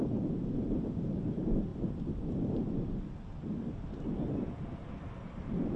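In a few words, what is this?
rumble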